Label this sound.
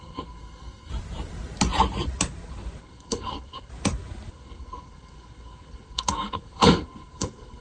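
computer mouse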